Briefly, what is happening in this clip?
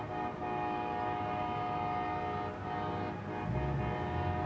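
Diesel locomotive air horn on CSX GP40-2 #4403 sounding for a grade crossing, several steady tones together as a chord.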